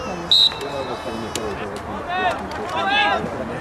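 Umpire's whistle: one short, sharp blast about half a second in, its tone trailing off within the next second. Players' shouts follow twice later on, with a few sharp clacks of hockey sticks on the ball.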